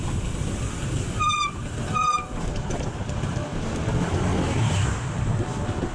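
Wind rush and road noise on a handlebar-mounted camera while cycling through street traffic. About one and a half seconds in there are two short high-pitched beeps, under a second apart.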